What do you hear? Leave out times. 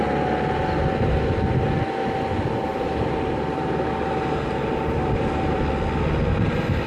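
Farm tractor's diesel engine running steadily under load while working a muddy field. Its pitch shifts slightly a couple of times, and the sound slowly grows fainter.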